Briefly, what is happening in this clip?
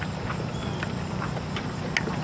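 Donkey walking in harness, pulling a two-wheeled cart over grass: soft, light hoofbeats.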